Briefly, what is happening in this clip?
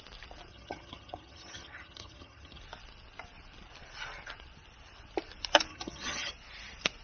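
Scattered small clicks and crackles of food being handled by hand over a small campfire, including a mushroom being torn apart.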